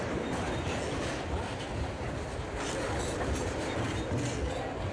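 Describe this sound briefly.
Freight train of covered hopper wagons rolling past close by: a steady loud rumble and rattle of wagons and wheels on the rails, with brief high-pitched wheel squeals now and then.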